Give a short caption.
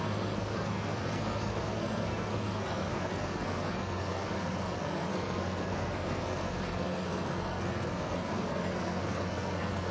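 Single-engine propeller airplane's engine and propeller droning steadily inside the cockpit, a low steady hum over a broad hiss.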